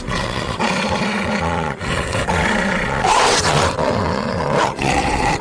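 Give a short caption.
A dog growling in repeated rough bursts as she bites and worries at her own hind leg, part of the compulsive self-biting for which she is being examined.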